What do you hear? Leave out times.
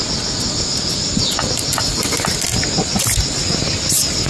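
Insects, crickets, chirring steadily and faintly in the background, with scattered sharp clicks and knocks from close-by handling, coming irregularly through the stretch.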